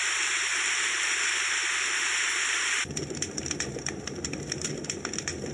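Dreamegg white noise machine playing a steady hiss that switches about three seconds in to a track of many irregular small crackles and patters, like rain, as the next built-in sound is selected.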